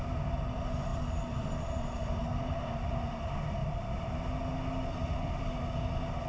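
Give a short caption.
Boat motor running steadily under way, with a continuous drone and an even rush of wind and water.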